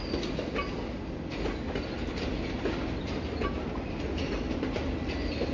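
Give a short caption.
Pakistan Railways Green Line Express passenger coaches rolling past along a station platform: a steady wheel-and-rail rumble with repeated clicking over the rail joints and faint wheel squeals.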